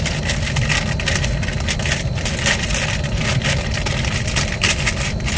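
Thin clear plastic bag crinkling and rustling as it is pulled off a plastic part, a dense run of crackles.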